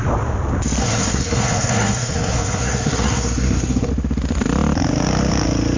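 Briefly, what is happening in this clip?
Sport quad engines revving hard as the quads ride and race, the engine pitch climbing and dropping again and again with throttle and gear changes.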